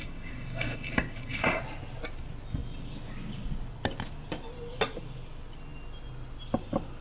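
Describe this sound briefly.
Knife cutting an onion on a stone slab: about six separate sharp knocks of the blade on the stone.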